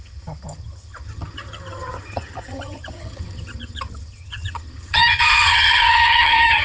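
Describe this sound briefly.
Farmyard chickens and roosters clucking.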